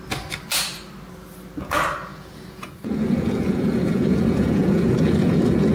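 A Vista electric kettle knocking and clicking as it is set on its base, then switched on about two and a half seconds in: its element starts heating the water with a steady low rushing sound, with one sharp click near the end.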